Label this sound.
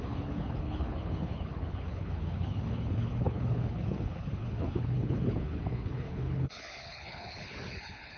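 wind noise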